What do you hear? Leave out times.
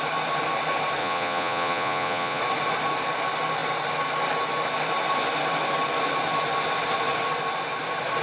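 Milling machine spindle motor running steadily: an even whine with one held tone over a hiss.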